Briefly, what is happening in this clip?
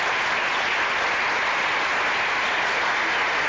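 Audience applauding, a dense, steady clapping that takes over as the speech stops and holds at an even level.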